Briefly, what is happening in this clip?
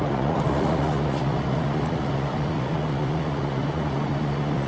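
Steady machine hum with a constant low drone and an even rushing noise underneath, unchanging throughout, with a few faint light ticks.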